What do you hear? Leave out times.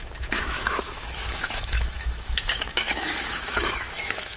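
Whole crabs being stirred into thick masala gravy in a clay pot with a flat spatula.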